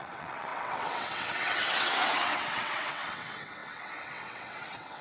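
Bombardier Dash 8 Q400 turboprop at takeoff power, its two engines and propellers running as it accelerates down the runway and lifts off. The roar swells to a peak about two seconds in, then eases as the aircraft climbs away.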